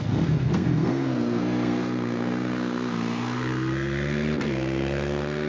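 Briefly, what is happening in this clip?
Racing motorcycle engines pulling hard up a hill climb.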